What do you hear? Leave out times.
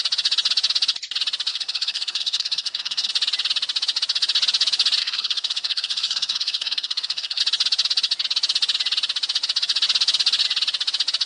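A flock of sparrows chirping and chattering in a continuous, dense chorus.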